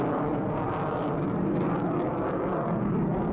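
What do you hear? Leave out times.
A single-engine F-16 fighter's Pratt & Whitney F100 turbofan at high power during display manoeuvres: a loud, continuous rushing jet noise.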